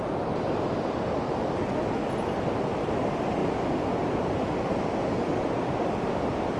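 Steady rush of a fast mountain river running over rocks.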